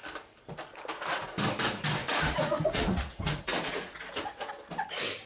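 Plastic toy bus clattering and bouncing down carpeted stairs: a quick run of knocks that builds about a second in and lasts around three seconds.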